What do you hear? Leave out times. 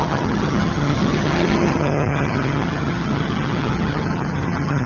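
Street traffic.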